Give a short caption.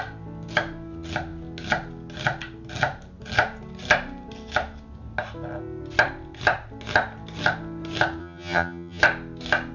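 Chef's knife slicing a peeled onion into strips on a wooden cutting board.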